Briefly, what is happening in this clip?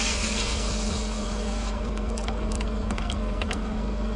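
Bucket truck engine running steadily at idle.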